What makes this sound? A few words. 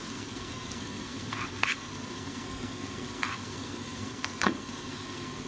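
frying pan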